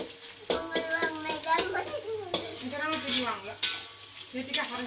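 Food frying and sizzling in a wok as it is stirred, with scrapes and taps of the utensil against the pan. A voice sounds over it several times.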